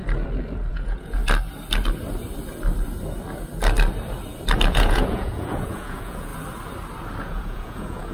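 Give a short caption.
Bicycle ride heard from a handlebar-mounted camera: road rumble and wind buffeting the microphone, with irregular knocks and rattles from bumps in the road.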